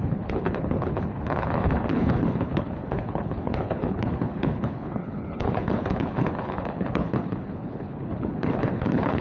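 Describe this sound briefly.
Aerial fireworks display: many firework shells bursting in quick succession, sharp bangs one after another over a continuous low rumble.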